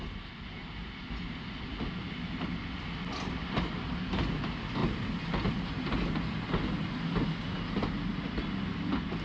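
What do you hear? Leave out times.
EP07 electric locomotive moving slowly through the station on a shunting run, its wheels clicking over rail joints and points above a steady low hum.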